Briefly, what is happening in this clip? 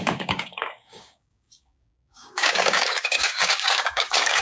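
Hollow plastic toy balls and capsule eggs clattering and knocking together as a hand rummages through them. The sound comes in dense runs of rapid clicks.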